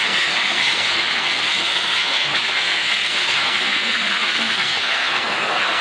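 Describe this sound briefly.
A pet grooming blow dryer blows a steady, loud hiss of air through the wet coat of a freshly bathed Persian cat.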